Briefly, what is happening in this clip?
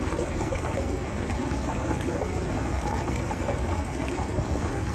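Small shallow stream flowing steadily between shelves of melting snow and ice, an even trickling of running water.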